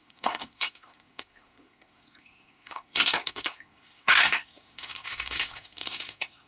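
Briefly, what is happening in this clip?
Scattered small clinks, taps and rustles as spice jars, lids and packets are handled and spices are shaken into an aluminium pot.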